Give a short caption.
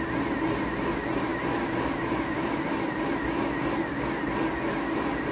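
Electric food processor switching on abruptly and running steadily, its motor giving a constant whine with a slight regular wobble.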